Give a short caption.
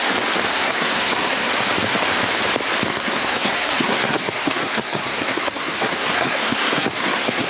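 Spring water pouring down a cliff face at the foot of a waterfall, splashing over the rocks close by: a steady rushing hiss with a fine patter of drops.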